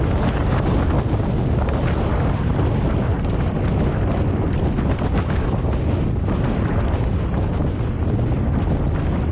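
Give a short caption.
Heavy wind buffeting on the microphone over a steady low drone from a car, with no revving heard.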